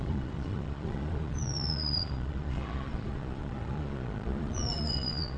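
Female Oriental magpie robin giving a short, high, falling whistle twice, about three seconds apart. A steady low rumble runs underneath.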